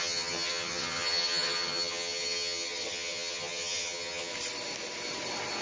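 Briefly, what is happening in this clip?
Vacuum cleaner switching on.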